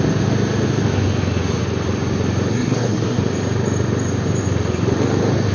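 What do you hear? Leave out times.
Motorbike engine running at low speed in slow street traffic, its note rising and falling a little as it speeds up and eases off.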